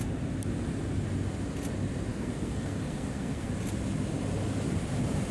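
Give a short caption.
Motorboat running at speed on open water: a steady low engine drone under the rush of water and wind on the microphone, with a few faint brief clicks.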